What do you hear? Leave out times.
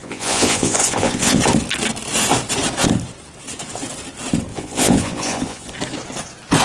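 Degus tearing and crinkling tissue paper, in irregular bursts of rustling with sharp little clicks.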